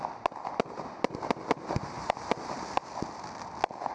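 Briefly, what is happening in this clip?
Aerial fireworks going off in quick succession: a dense run of sharp bangs and pops over a continuous crackle and hiss.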